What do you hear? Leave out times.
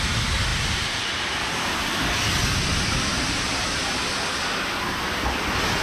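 LNER B1 4-6-0 steam locomotive Mayflower standing at the platform, blowing off steam in a loud, steady hiss.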